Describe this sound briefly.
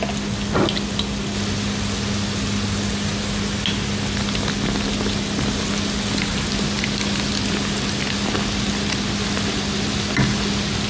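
Churro dough on parchment paper handled and lowered into hot cooking oil. After a few light taps.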